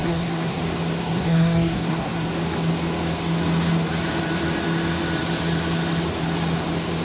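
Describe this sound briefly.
Vertical CNC router spindle milling a composite panel, with the dust extraction drawing through the brush shoe: a steady loud rushing noise with a low hum and a thin high whine.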